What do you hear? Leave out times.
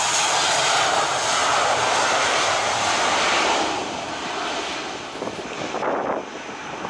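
Airbus A320's jet engines at take-off power during the take-off roll, a loud steady roar with a strong hiss.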